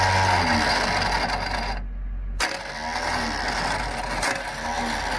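Starter motor on an antique Lorain cable shovel spinning with a metallic whirr and rattle, in two goes with a short pause about two seconds in. Its Bendix drive is not kicking out to mesh with the flywheel ring gear, so the engine is not being turned over.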